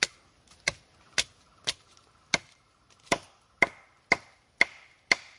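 Ten sharp knocks, like wood being struck or chopped, coming about two a second. The later ones are the loudest and each leaves a brief ringing note.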